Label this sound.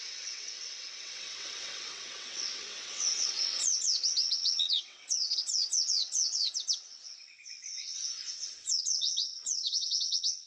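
white-eye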